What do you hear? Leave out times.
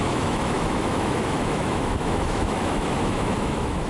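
Ocean surf breaking and washing up a sandy beach, with wind buffeting the microphone in a steady low rumble.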